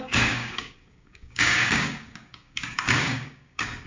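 Three sharp clacks, a little over a second apart, each with a short ringing decay, from the mechanism of a Matis M3EL-250 moulded-case circuit breaker as it is switched by hand.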